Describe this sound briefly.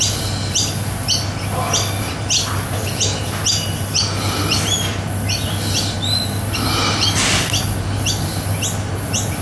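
Birds chirping outdoors.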